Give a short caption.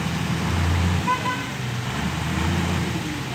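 Wheel loader's diesel engine running, its note swelling and easing as it works.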